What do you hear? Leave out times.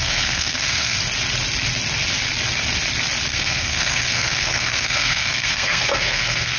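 Whole head-on shrimp sizzling in hot oil in a pan, a steady frying hiss. A few sharp clicks of the tongs against the pan.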